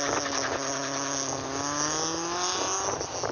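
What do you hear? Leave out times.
A car engine revving hard as the car launches from a standstill.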